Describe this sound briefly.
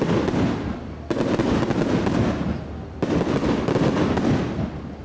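Fireworks display.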